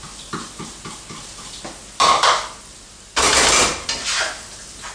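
Cookware clinking: a utensil scraping and knocking in a frying pan, with soft clicks, a sharp knock about two seconds in, and a louder clatter of dishes about a second later.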